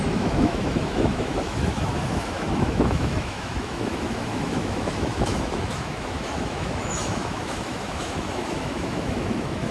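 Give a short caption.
City street ambience: steady traffic noise from cars and taxis on the street, with some wind on the microphone.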